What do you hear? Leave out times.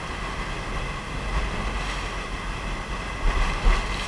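Rushing, churning river water below a large waterfall.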